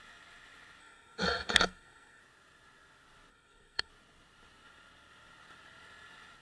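Hyosung GT125's small V-twin engine running quietly at low speed, with a loud double knock about one and a half seconds in and a single sharp click a couple of seconds later.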